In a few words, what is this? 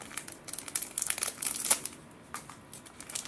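plastic wrapper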